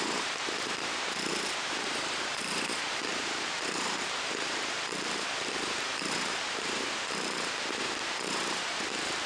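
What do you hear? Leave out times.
Domestic cat purring softly and steadily while being stroked, the purr pulsing in an even rhythm with its breathing.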